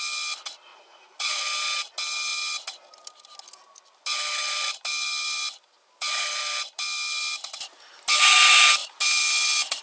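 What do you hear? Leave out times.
Hafco Metalmaster metal lathe single-point cutting a reverse thread on a stainless steel shaft.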